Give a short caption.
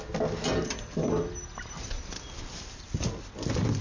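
Footsteps rustling through tall wet grass, with irregular knocks and clicks of handling and a light patter of rain.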